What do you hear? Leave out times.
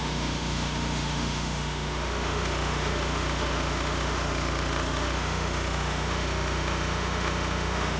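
Gasoline engine of a Hudson Hunter band sawmill running steadily under load as the band blade cuts lengthwise through a log.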